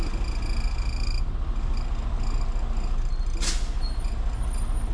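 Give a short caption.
Diesel engine of a tractor-trailer truck running steadily, heard from inside the cab as the truck is driven slowly around a lot.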